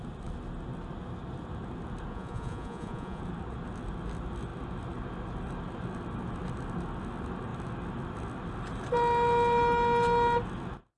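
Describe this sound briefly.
Steady road and tyre noise heard from inside a car, growing louder as it picks up speed.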